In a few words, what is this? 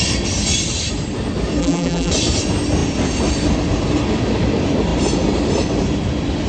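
freight train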